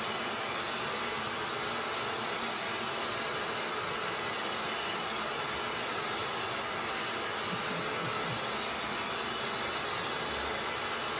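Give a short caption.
Vacuum cleaner running steadily, its nozzle being drawn over a cat's fur.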